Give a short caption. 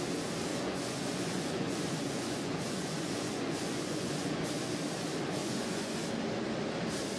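Automatic marble spraying machine running: a loud, steady hiss from the spray head over a constant mechanical hum.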